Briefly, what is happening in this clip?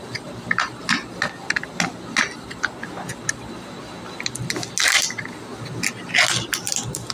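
A Kinder Joy egg being unwrapped by hand: a run of clicks and crackles from the thin plastic wrapper and shell, with short bursts of crinkling as the wrapper is torn open and the plastic halves are pulled apart.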